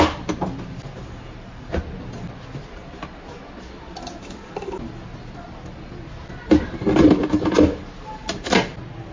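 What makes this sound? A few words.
blender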